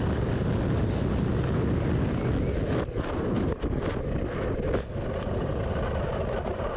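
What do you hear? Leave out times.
Losi DBXL-E 2.0 electric RC buggy running at speed over grass: a loud, steady rush of wind and tyre noise.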